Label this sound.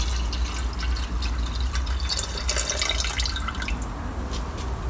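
pouring water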